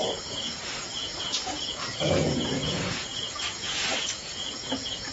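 Crickets chirping faintly and steadily, a high short chirp repeating a few times a second, under soft clicks and rustles of people eating from metal plates.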